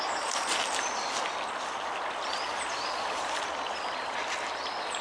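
Steady rushing of a small stream, with a few short bird chirps over it and a brief rustle of a t-shirt being pulled off over the head about half a second in.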